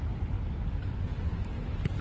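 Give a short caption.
Steady low outdoor rumble with a few sharp smacks of a football being struck.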